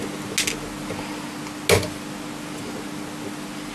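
Flush side cutters snapping through the blue plastic case of a polyester film capacitor: a small click about half a second in, then one sharp crack just before two seconds as the case gives way.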